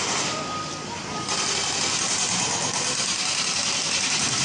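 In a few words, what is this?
reversing alarm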